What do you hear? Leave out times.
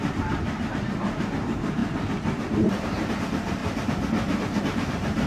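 Steam train running, heard from inside a passenger carriage.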